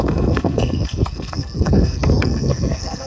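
Live sound of a doubles tennis rally on a hard court: sharp racket-on-ball hits and shoe steps on the court surface, over a steady high chirring of night insects.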